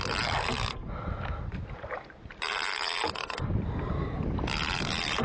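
Fishing reel cranked in three short bursts of whirring as a hooked tuna is wound in, over a low steady rumble of wind and boat.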